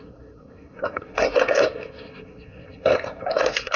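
Brief rustling and handling noises at a wooden lectern, papers and a Bible being looked through. There is a cluster of short sharp sounds about a second in and another from about three seconds on, with near silence between.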